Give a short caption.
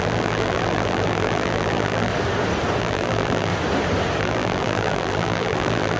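Steady rushing sound of flowing water, even and unbroken throughout.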